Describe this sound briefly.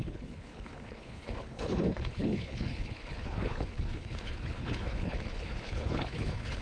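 Wind rumbling on the action-camera microphone and knobby tyres rolling over dirt, dry leaves and rocks as a Specialized Levo SL mountain bike descends steep, chunky singletrack, with clatters from the bike over rough ground.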